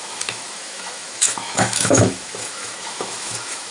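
Small metal clicks and handling noises as two pairs of jewellery pliers grip and prise open a small metal crocodile clasp, a few scattered clicks with a louder cluster about two seconds in.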